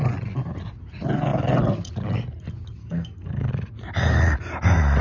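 Small dogs growling as they play-fight, in several rough bouts about a second apart, a little louder near the end.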